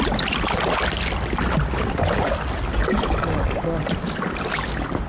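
Kayak paddle strokes: the blade dipping and splashing into calm water close by, with dripping between strokes.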